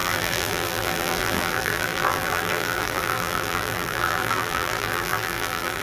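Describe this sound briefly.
Chicken pieces frying in a pot of hot oil: a steady, even sizzle.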